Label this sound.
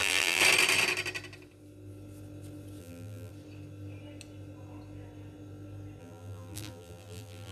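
spoon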